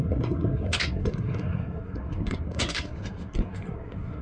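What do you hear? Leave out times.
Sharp clicks and knocks of plastic foosball parts, a player figure and white stoppers, being handled and turned on a steel rod: about four louder clicks and a few fainter ones over a low background rumble.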